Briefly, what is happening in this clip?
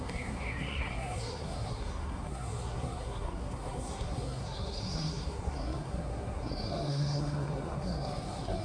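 Morning park ambience: several small birds chirping and calling on and off, over a steady low background rumble.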